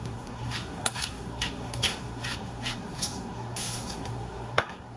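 Pepper mill grinding black pepper: a run of short grinding strokes, about two or three a second, then a single sharp click near the end.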